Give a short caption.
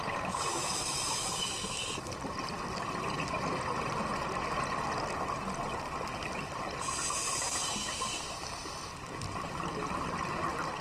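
Scuba divers breathing through their regulators underwater.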